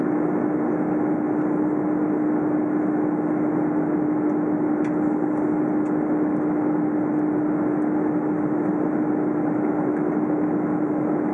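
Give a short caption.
Steady cabin noise of an Airbus A330 airliner in flight: the drone of its jet engines and the rush of air past the fuselage, with one constant hum running underneath.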